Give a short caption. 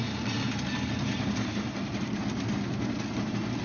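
Ring die feed pellet mill running steadily as it presses feed into pellets, a continuous mechanical hum with a strong low tone.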